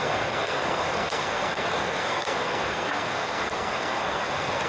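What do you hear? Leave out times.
Wood campfire crackling.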